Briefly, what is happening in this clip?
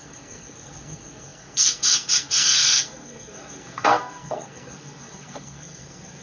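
Compressed-air blow gun blasting.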